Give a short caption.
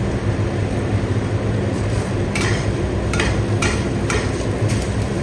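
Metal spatula scraping and knocking against a stainless steel frying pan as flat rice noodles and egg are stir-fried, over a steady frying hiss.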